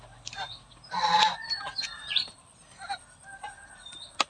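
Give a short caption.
Domestic goose honking.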